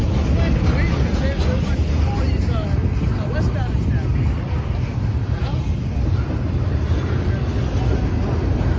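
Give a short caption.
Norfolk Southern double-stack intermodal freight train rolling past close by: a loud, steady rumble of steel wheels on rail as the container well cars go by.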